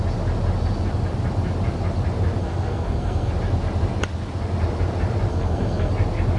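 Two Canadian Pacific diesel-electric locomotives working hard at low speed, a steady deep engine rumble with rhythmic chugging on top. A single sharp click comes about halfway through.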